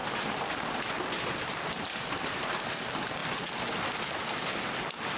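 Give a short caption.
Heavy thunderstorm rain mixed with hail pelting down, a dense steady hiss dotted with many sharp hits.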